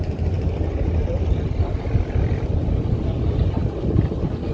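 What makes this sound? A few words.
boat engine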